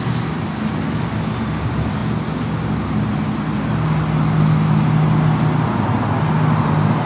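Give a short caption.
Insects chirring in a steady, fast-pulsing high trill over a low, rumbling hum that swells and fades.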